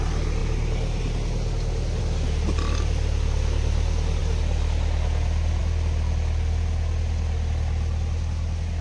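Farm tractor's diesel engine running steadily under load in deep mud, pulling a rotavator.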